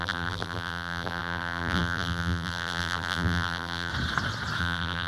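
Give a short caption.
A mountain bike rolling along.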